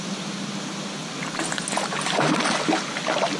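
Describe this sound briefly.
A small hooked bass splashing at the water's surface as it is reeled in, in three bursts.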